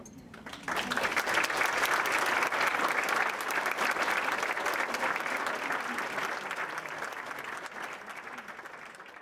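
Audience applauding: the clapping breaks out sharply about half a second in and slowly dies away near the end.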